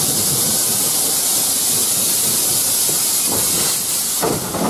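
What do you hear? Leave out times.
Train of coaches hauled by LMS Coronation Class steam locomotive 46233 'Duchess of Sutherland' rolling slowly past, wheels running over the rails with steam hissing.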